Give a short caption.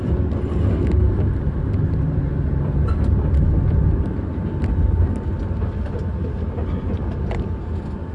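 Enoshima Electric Railway train running, heard from inside the driver's cab.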